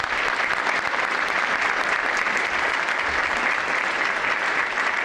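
Audience applauding steadily: a dense, even clapping from a large seated crowd.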